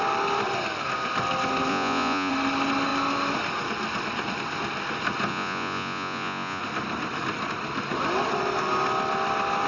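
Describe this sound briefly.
Diesel railcar running along the line.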